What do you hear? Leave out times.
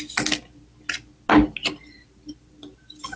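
Baseball trading cards and pack wrappers being handled: quiet scattered clicks and snaps as cards are flicked and shuffled.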